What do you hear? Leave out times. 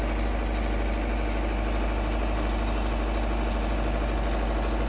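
Skid steer loader's diesel engine running steadily under work.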